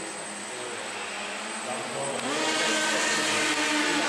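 Propellers of a small flying RC truck, a multirotor carrying a truck body, spinning up with a rising whine about halfway through as it lifts off, then a steady whine and buzz as it climbs.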